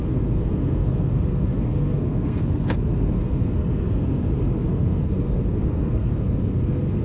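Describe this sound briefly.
Steady in-flight noise of an Airbus A319-100 heard from inside the aircraft: a loud, even rush of airflow and engine noise with a low drone and faint steady tones above it, unchanging throughout.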